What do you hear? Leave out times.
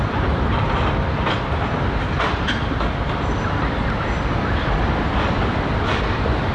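A Melbourne B-class tram running slowly over a portable crossover bolted on top of the existing tram tracks, with a steady low rumble.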